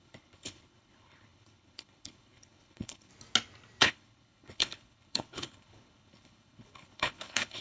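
Plastic parts of a Tomica toy car-wash playset clicking as they are handled and fitted onto the plastic base: about a dozen sharp clicks at uneven intervals, the loudest about four seconds in, with a quick cluster near the end.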